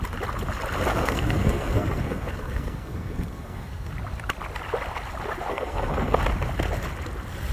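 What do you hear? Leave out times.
Water splashing and streaming off a mesh fishing keepnet as it is hauled out of the river with carp inside, in uneven swells, over a steady low wind rumble on the microphone.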